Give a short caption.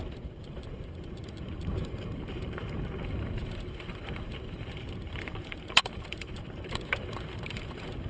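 Mountain bike rolling along a dirt singletrack: a continuous low rumble and crunch of tyres on dirt and gravel, with sharp clacks and rattles as the bike jolts over bumps and rocks.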